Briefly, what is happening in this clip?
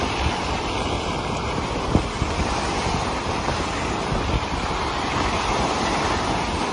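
Sea waves surging and foaming in a steady, continuous rush of surf, with wind on the microphone.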